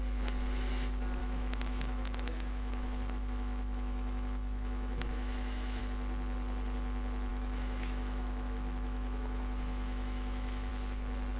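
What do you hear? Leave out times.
Steady electrical mains hum, with a few faint clicks scattered through it.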